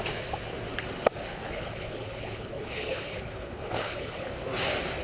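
Ice hockey play heard from rinkside: a steady arena crowd murmur, one sharp crack from the play about a second in, and several short hissing scrapes of skates on the ice in the second half.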